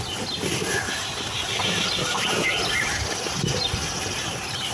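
Cattle munching and rustling chopped dry straw feed at a trough, with scattered crunches and a single sharper knock about three and a half seconds in.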